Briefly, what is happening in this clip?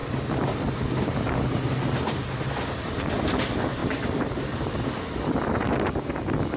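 Passenger train coach running at speed, its wheels clattering over rail joints with many sharp clicks over a steady low rumble. Wind buffets the microphone at the open doorway.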